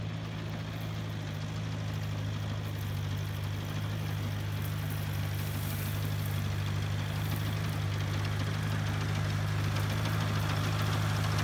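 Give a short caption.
Tractor engine running steadily as it pulls a McCormick reaper through standing wheat, growing louder as it approaches.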